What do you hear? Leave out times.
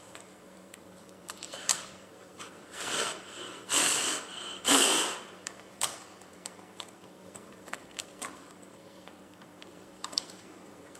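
Scattered plastic clicks and taps as a laptop keyboard is seated into an HP Pavilion's top case and pressed into place.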